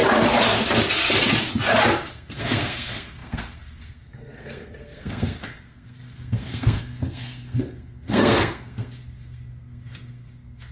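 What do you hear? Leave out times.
Cardboard shipping box of a gas water heater being handled.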